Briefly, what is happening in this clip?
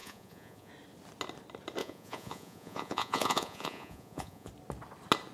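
Kitchen tongs, a plastic canning funnel and a glass mason jar knocking together as pieces of boiled chicken are dropped into the jar.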